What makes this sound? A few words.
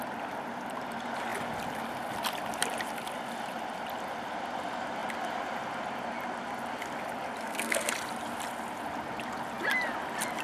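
water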